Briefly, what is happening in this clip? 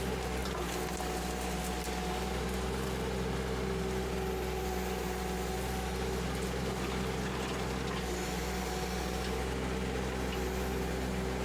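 KYMRON ZX22D mini excavator's diesel engine running steadily under load while it digs. A higher whine from the hydraulics strengthens and fades several times as the arm is worked.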